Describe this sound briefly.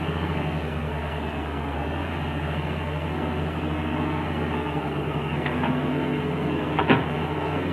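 Diesel engine of a Doosan 140 wheeled excavator running steadily under hydraulic load as it digs and loads soil, with a few sharp knocks from the bucket working.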